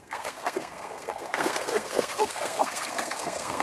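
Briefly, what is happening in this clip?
Hands scooping and churning shallow muddy water.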